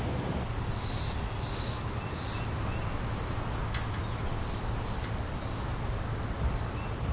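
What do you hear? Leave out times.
Outdoor morning ambience.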